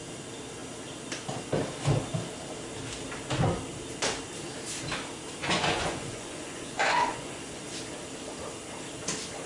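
Kitchen cabinet doors and things inside them being handled: a scattered run of knocks and clunks, the loudest about six and a half seconds in, with one faint knock near the end.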